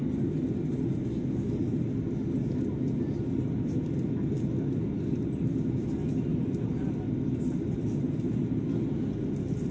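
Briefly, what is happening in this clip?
Steady airliner cabin noise during descent: an even low rumble of engines and airflow, with faint ticks now and then.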